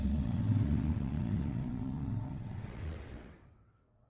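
A passing road vehicle: a loud, steady rumble that fades away near the end.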